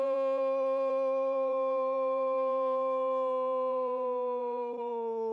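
A male football commentator's long, held goal cry, "gooool", shouted in Portuguese: one very loud, sustained note that holds nearly steady and slowly sinks in pitch over the last second or two.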